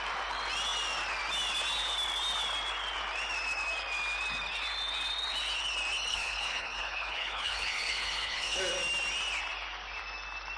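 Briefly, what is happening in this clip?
Audience applauding steadily after a speech, with high wavering tones over the clapping.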